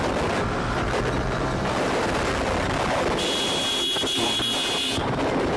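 Yamaha R15 V4's 155 cc single-cylinder engine running at low speed in traffic, with wind noise on the helmet microphone. A high steady tone sounds twice, the second time for about a second and a half, and near the end the hiss drops off suddenly.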